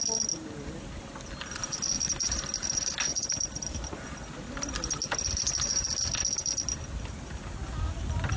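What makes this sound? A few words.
fishing reel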